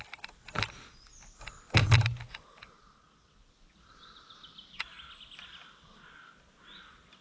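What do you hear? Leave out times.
Irregular clicks and handling knocks from a fishing rod, reel and hand-held camera while a hooked carp is played.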